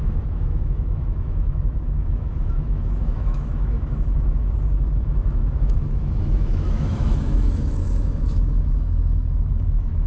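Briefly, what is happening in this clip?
A car driving along a street, heard from inside the cabin: a steady low rumble of engine and tyres.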